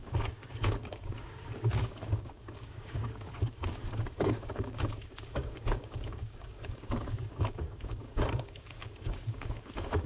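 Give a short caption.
Riding a bicycle at speed: a steady low wind rumble on the microphone, with frequent sharp rattles and knocks as the bike is jolted.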